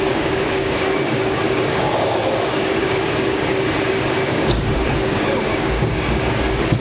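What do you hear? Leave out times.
Inside the cockpit of an F/A-18 Hornet: steady jet engine and cockpit air noise with a constant hum.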